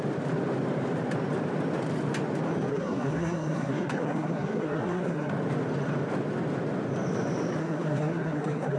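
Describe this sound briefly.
Escalator running: a steady mechanical rumble with a few sharp clicks and faint, short high squeaks.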